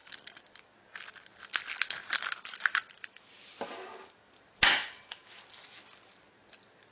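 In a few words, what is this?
pouring liquid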